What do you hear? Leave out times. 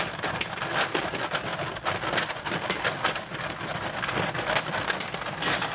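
Stamped steel parts clinking and clattering continuously, a dense stream of small metallic clicks, as a magnetic incline conveyor belt draws them up out of a steel hopper.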